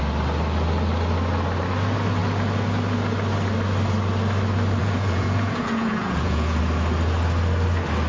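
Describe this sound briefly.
Heavy diesel machinery engine noise running continuously, its low drone shifting between a few pitches in steps, with revs rising and falling.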